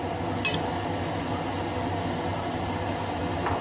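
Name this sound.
mechanical hum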